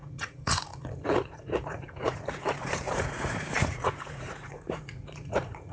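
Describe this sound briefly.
Close-up eating sounds: quiet, irregular chewing and biting into a spicy Thai pounded-salmon salad with rice noodles, raw cucumber and lettuce, a run of small crunches and mouth noises.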